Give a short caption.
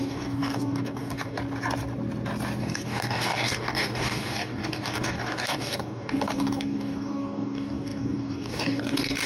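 A cardboard blind box being handled and opened.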